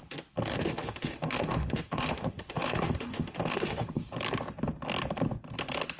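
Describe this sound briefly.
Socket ratchet clicking rapidly as the 15 mm seat-rail nuts are spun off, with small metal knocks of the tool and nuts.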